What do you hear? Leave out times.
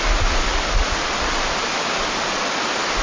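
Steady rushing of a waterfall falling into a rainforest gorge, with irregular low rumbling of wind on the microphone.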